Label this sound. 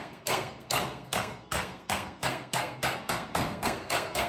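trash can drums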